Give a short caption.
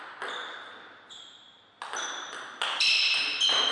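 Table tennis rallies: a plastic ball clicking back and forth off the players' paddles and the table in quick runs. Each hit rings briefly, and there are short pauses between points.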